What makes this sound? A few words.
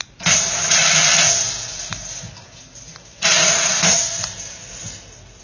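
electric motor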